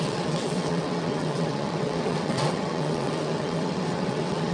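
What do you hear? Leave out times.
A steady rushing noise at the kitchen sink, with a few sharp clinks and knocks of dishes being washed.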